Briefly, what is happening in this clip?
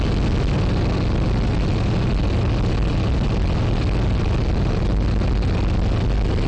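Aircraft piston engine and propeller droning steadily inside the cabin, loud enough to overload the recording.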